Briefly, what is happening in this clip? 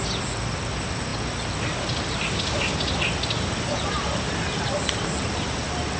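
Rural outdoor ambience: a steady high insect drone, like crickets or cicadas, with a few faint bird chirps scattered through it.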